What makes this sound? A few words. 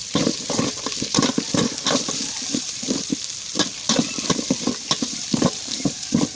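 frying, rooster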